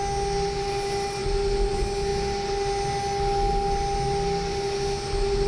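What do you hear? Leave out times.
CNC milling spindle turning a 6 mm single-flute ball end mill at 24,000 rpm, a steady high whine with an overtone, while it takes a light parallel finishing pass across an aluminium block.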